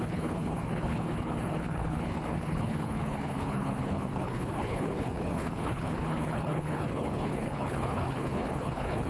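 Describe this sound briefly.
Rotax 582 two-stroke twin engine of a weight-shift microlight trike running steadily in flight, with wind noise on the microphone.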